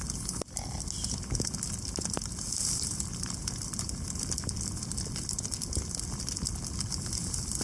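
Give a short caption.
Wind rumbling on the microphone, over a constant fine crackling of many small clicks, with a few sharper ticks now and then.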